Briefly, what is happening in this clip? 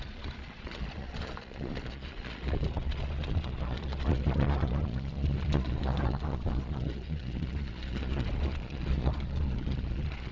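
Wind buffeting the camera's microphone on a mountain-bike descent, mixed with tyres rolling over loose dirt and the bike's clicks and rattles over bumps.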